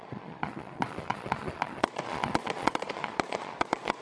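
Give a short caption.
Celtic Fireworks Mish Mash Mini, a 100-shot 16 mm mixed-effect barrage cake, firing.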